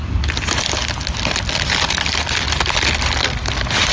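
Crinkling and irregular light clicks of small pieces of costume jewelry being handled and sorted, with a low steady hum underneath.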